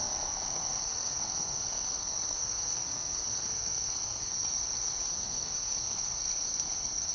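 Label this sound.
insects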